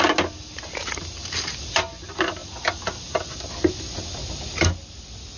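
Scattered light clicks and taps from a tape measure being pulled out and set against a short piece of quarter round on a miter saw table. One sharper click comes about four and a half seconds in.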